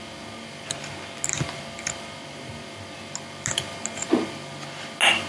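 A few scattered keystrokes on a computer keyboard, each a short sharp click, with the loudest one near the end.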